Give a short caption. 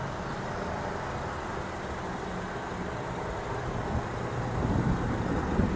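Steady motor-vehicle noise with a low engine hum.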